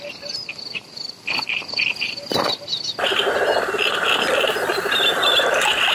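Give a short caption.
An insect chirping steadily at a high pitch.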